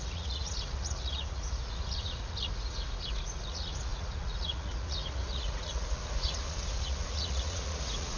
Triq It-Torri, near Marsaxlokk, Malta - wind in grainfield
light wind in a grainfield, between Zejtun and Marsaxlokk
(SD702 DPA4060)
3 April 2017, 10:50